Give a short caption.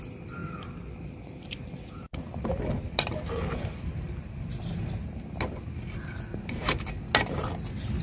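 Birds chirping now and then over scattered knocks and clinks of cooking utensils handled around a clay pot.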